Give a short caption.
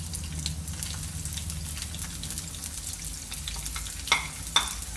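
Sliced onions sizzling in hot oil in a kadai as they are tipped in from a plate. There is a steady hiss.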